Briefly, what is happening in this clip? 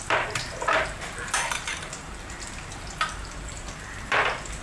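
Chicken patties sizzling steadily as they fry in oil.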